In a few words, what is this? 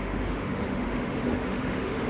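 pencil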